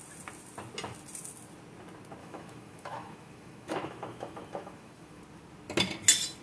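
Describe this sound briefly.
A metal spoon clinking and scraping against an iron tawa and steel utensils, over a faint sizzle of a paratha frying in oil.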